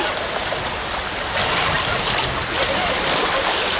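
Sea water lapping and slapping against a boat's hull, with wind on the microphone.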